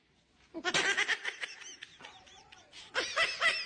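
A person laughing in quick repeated bursts, starting about a second in and growing louder near the end.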